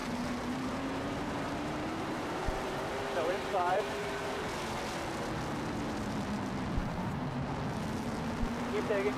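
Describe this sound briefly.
Late model stock car's engine heard from inside the cockpit while lapping a short oval.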